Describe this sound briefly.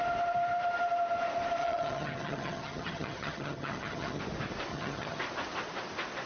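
Double-headed ČSD steam locomotives, a class 534.0 and a class 556.0, working a train with steam hissing.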